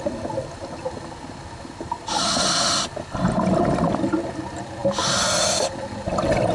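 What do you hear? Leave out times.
Scuba diver breathing through a regulator underwater.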